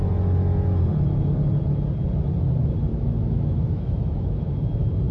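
Dodge Charger R/T's 5.7-litre HEMI V8 running under way, with road rumble; the engine note changes pitch about half a second in.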